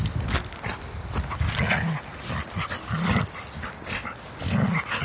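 Two dogs play-wrestling: a few short, low vocal sounds from the dogs over steady scuffling and rustling of bodies and paws in wood chips.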